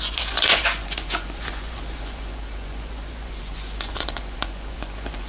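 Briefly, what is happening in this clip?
Glossy paper pages of a CD booklet being turned by hand.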